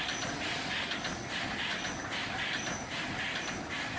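CNC welded wire mesh machine for 2–4 mm wire running in production, welding cross wires onto the line wires and stepping the mesh forward. Its working cycle makes a steady, rhythmic mechanical clatter, repeating a little faster than once a second.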